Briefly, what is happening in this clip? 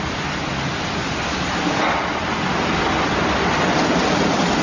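Ryko SoftGloss XS 2 rollover car wash running: spinning brushes scrubbing a car under water spray, a steady rushing wash noise.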